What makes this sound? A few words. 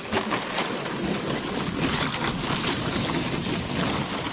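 hose water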